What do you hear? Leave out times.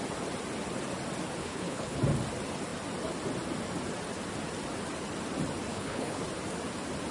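Torrential rain and floodwater rushing down a street: a steady, loud rushing hiss.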